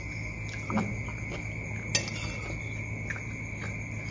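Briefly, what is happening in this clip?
Metal spoon clinking and scraping against a ceramic bowl while eating, with a few sharp clicks.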